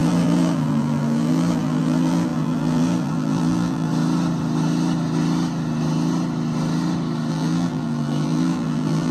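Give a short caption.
Ram heavy-duty pickup's engine held at high, steady revs in a burnout, its rear tyres spinning and smoking on the pavement.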